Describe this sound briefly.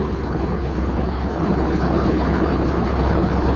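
Steady cabin noise of an Airbus A319 in cruise: a continuous rush of airflow and jet-engine noise.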